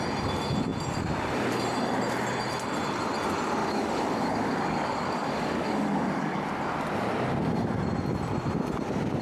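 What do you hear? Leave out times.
Race caravan vehicles driving past: team support cars and motorcycles going by one after another, with a steady noise of engines and tyres. Early on one engine climbs in pitch as it speeds up.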